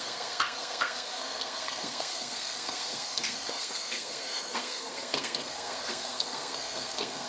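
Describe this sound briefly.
A metal ladle scraping and clanking against a steel wok during stir-frying, over a steady sizzle of garlic, chilli and green vegetables frying in hot oil.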